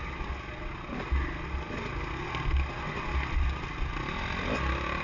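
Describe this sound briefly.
Dirt bike engine running hard under load, its note rising and falling with the throttle over rough ground.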